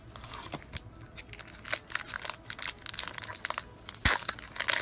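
Crinkling and crackling of a foil Pokémon trading-card booster pack wrapper being handled, in quick irregular bursts that grow busier after the first second.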